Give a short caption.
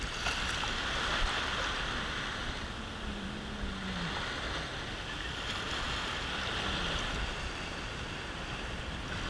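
Small waves washing and water swishing in the shallows, a steady hiss that swells and eases.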